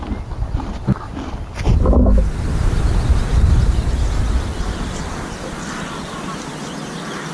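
Outdoor field sound near grazing Konik horses, with wind rumbling on the microphone. About one and a half seconds in comes a louder low rumble with a short, low call in it. A steady rushing follows and dies away by the second half.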